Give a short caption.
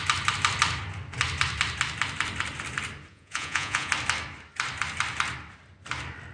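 Manual typewriter being typed on in fast runs of keystrokes, with short pauses between runs.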